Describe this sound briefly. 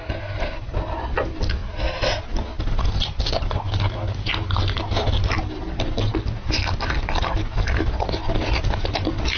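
Close-miked chewing and biting of chicken and rice eaten by hand, wet mouth sounds with many sharp clicks throughout.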